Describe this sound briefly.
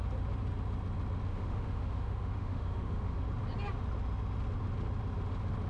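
Light airplane's piston engine and propeller running steadily at low power, heard inside the cabin as a low drone.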